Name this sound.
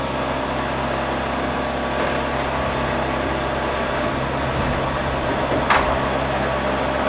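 sawmill saw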